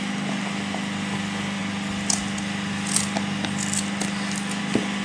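Knife cutting through firm unripe mango: several short, crisp cuts in the second half, over a steady low hum.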